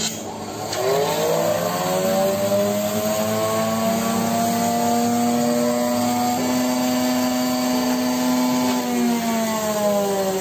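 Electric motor of a benchtop laboratory mixer switched on: it spins up over about a second into a steady whine, runs, then winds down from about nine and a half seconds in.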